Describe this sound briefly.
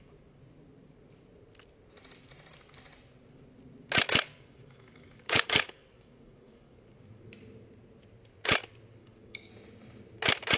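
Tokyo Marui G36C recoil-shock airsoft electric gun firing single shots: sharp cracks at uneven intervals, some in quick pairs.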